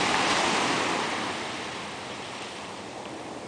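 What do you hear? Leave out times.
Ocean surf.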